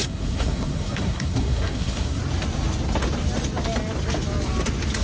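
Steady low rumble of a parked Airbus A350's cabin, its air-conditioning running, with a few faint clicks.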